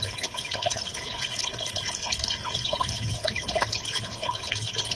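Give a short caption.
Aquarium water trickling and bubbling steadily, with a constant patter of tiny drips and splashes.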